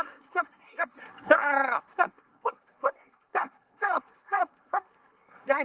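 A carriage driver's voice calling short, rhythmic encouragement cues to a driving pony, about two calls a second, with one longer call about one and a half seconds in.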